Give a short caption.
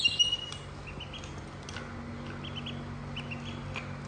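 Ducklings peeping.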